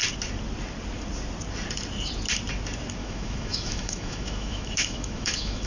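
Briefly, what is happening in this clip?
Metal knitting needles clicking lightly against each other as knit stitches are worked.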